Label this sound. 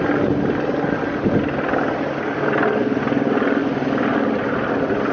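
engine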